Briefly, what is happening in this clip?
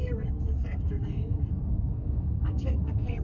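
Steady low rumble of a car driving at road speed, heard from inside the cabin, with a voice talking on and off over it.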